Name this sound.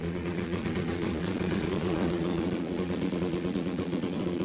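chainsaw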